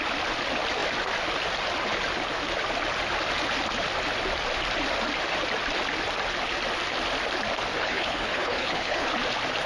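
Shallow river running steadily over rocks in a riffle: a constant, even rush of water.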